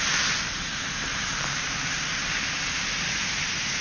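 Coca-Cola fizzing in a glass mason jar: a steady hiss of bursting bubbles.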